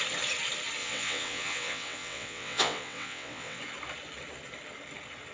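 Wheat flour and water mixture poured into a hot pan, sizzling with a steady hiss that slowly fades. A single sharp clink about two and a half seconds in.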